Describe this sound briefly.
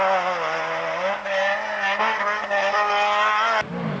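Rally cars driven flat out on a twisty tarmac stage, one after another. Their engines rev up and drop back as the drivers change gear and brake into corners, with tyres squealing at times. The sound cuts abruptly from one car to the next a few times.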